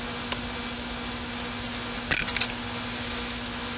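A steady low hum, with one sharp knock about halfway through and a few faint ticks, as hands pack potting soil around a seedling in a plastic bucket.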